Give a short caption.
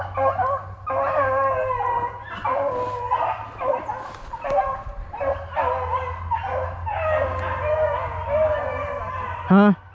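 A pack of beagles baying together, many overlapping drawn-out and choppy calls: hounds giving voice on a rabbit's scent track.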